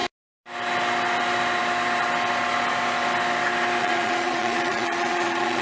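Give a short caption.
Car engine idling steadily with a steady hum, its crankcase sealed off so that blow-by builds pressure and pushes oil out at the leak.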